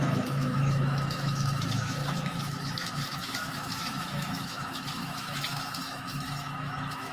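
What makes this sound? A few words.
hose water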